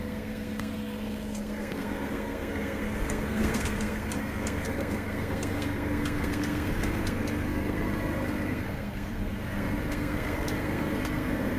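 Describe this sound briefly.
Mercedes-Benz Citaro Facelift city bus standing with its rear-mounted engine idling, a steady hum.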